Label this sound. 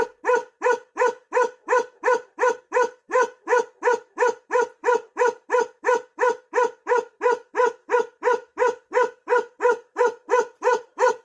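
dog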